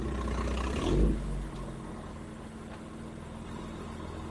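BMW F80 M3's twin-turbo inline-six, breathing through an M Performance exhaust with an Active Autowerke mid pipe and an Akrapovic downpipe, running at low speed: a brief swell of throttle about a second in, then a steady low engine note.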